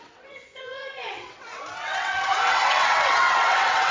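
A few spoken words, then from about two seconds in a gym full of schoolchildren breaks into loud cheering, many voices at once.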